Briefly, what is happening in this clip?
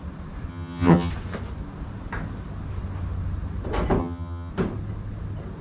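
Irregular knocks and clunks of objects being handled, moved and set down, about six in all.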